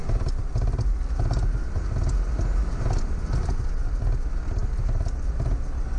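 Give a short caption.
4x4 SUV's engine running under load in low gear through snow, heard from inside the cabin, its revs rising and falling several times, with frequent crunches and knocks from the tyres and running gear on the snow.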